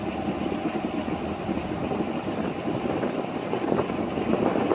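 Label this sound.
bicycle riding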